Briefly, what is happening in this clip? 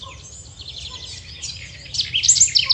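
Songbirds singing at a backyard feeder.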